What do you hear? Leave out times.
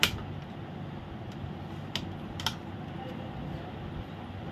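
Sharp plastic clicks as a blade is pried along the seam of an AC remote's plastic case and its snap latches pop loose: about five separate clicks.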